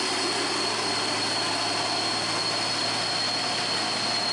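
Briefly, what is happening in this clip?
Diesel engine of a Hino dump truck loaded with split stone, pulling steadily up a steep winding climb. The drone is heavy and continuous, with a steady high whine over it.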